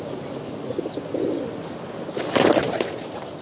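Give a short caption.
Pigeons cooing off and on.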